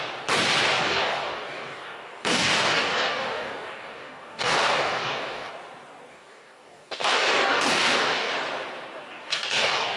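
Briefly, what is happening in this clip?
Aerial firework shells bursting overhead.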